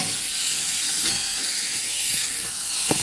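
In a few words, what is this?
spray can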